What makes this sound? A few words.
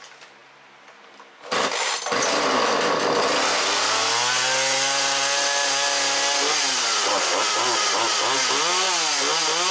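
chainsaw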